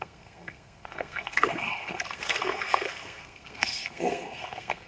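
Water splashing and sloshing at a kayak while a fish is fought on a fly rod, with scattered sharp knocks; it is loudest for about two seconds from a second in.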